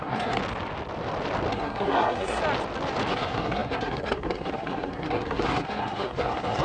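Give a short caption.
Wind buffeting the microphone over open water, a steady rough rushing with gusty spikes.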